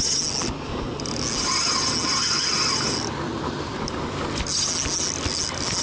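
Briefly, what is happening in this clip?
Fishing reel being cranked in bursts to fight a fish hooked on a topwater bait, its gears and drag whirring and clicking. A steady low boat-motor hum runs underneath.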